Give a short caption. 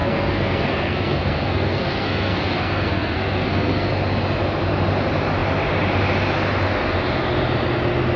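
Boeing 787-8 airliner's jet engines running steadily.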